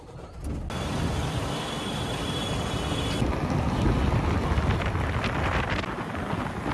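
Wind on the microphone with the road and engine noise of a Volvo FM 420 tractor-trailer driving at highway speed. It comes in suddenly and loud about half a second in, after a short quieter stretch.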